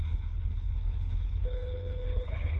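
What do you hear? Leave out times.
Fire rescue truck driving out on an emergency call, its engine and the wind on the outside camera making a heavy low rumble.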